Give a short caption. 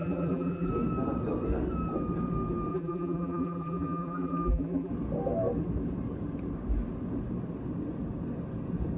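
Tobu 10050 series electric train pulling out of a station and gathering speed, heard from inside the cab: a steady rumble of running gear.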